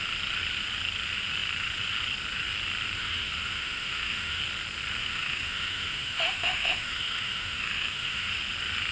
茅埔坑溼地, 南投縣埔里鎮桃米里 - In Wetland Park
Frogs chirping, In Wetland Park
Puli Township, 桃米巷11-3號